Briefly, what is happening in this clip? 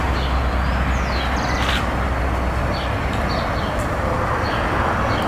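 Birds chirping in short calls over a steady outdoor background with a low hum underneath.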